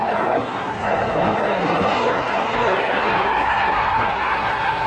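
Football stadium crowd breaking into a loud, sustained roar about one and a half seconds in: the home crowd celebrating a goal. Shouting voices of nearby fans are heard at the start.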